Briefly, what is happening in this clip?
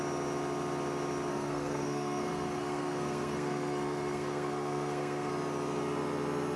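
Small plane's piston engine and propeller droning steadily in cruise, heard from inside the cockpit.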